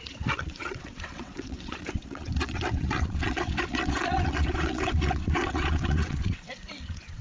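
Male dromedary camel in rut gurgling and rumbling as it courts the females. The sound grows louder about two seconds in and drops away shortly before the end.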